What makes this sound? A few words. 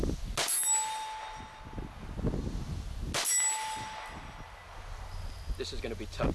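rifle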